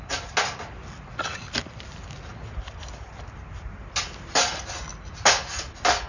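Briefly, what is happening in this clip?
Irregular knocks and clicks of objects being handled, about a dozen spread unevenly.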